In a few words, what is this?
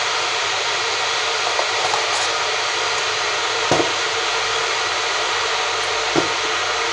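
spoon and glass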